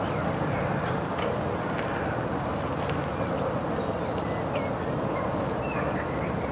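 Steady low background noise with a few faint, short, high chirps of small birds. No loud call stands out.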